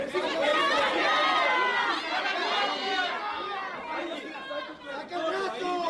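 Several voices shouting over one another: corner coaches and spectators yelling encouragement and instructions in Spanish at a fight.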